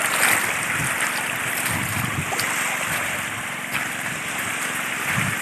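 Small waves lapping and washing up a shallow sandy lake shore, with a few gusts of wind bumping the microphone.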